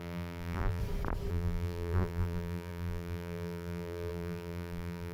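Potter's wheel motor humming steadily while it spins wet clay being thrown. A few short knocks sound about a half to two seconds in.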